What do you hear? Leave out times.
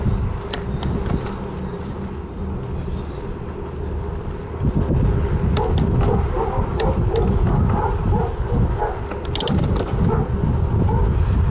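Riding a bicycle on asphalt.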